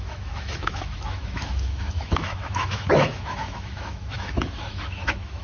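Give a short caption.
Two pit bulls panting as they jump and snap at a balloon, with scattered short sharp taps and snaps.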